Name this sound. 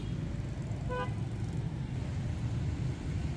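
traffic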